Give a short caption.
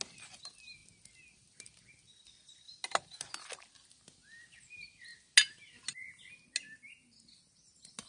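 Metal cooking utensils clinking and knocking against a pot and plates in scattered sharp strokes.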